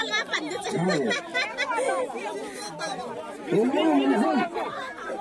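A group of people talking and calling out over one another, with one voice louder about three and a half seconds in.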